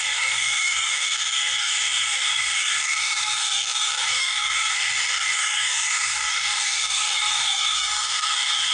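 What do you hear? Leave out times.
Steam wand of a Galanz 2-in-1 pump espresso machine frothing milk: a steady, loud hiss laced with high-pitched whistling tones as steam is injected into the milk, over a low hum.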